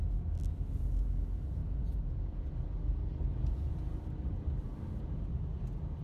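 Car driving on a wet road, heard from inside the cabin: a steady low rumble of engine and tyres, with a few faint ticks.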